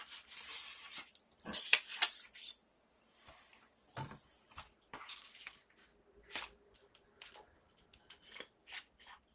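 Hands handling paper and craft tools on a plastic stamping platform: scattered rustles, small taps and clicks, the sharpest about one and a half seconds in.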